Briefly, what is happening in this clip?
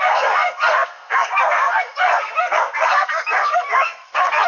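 Karelian-Finnish laikas barking fast and without pause, the high, rapid bay of hunting dogs that have treed a marten.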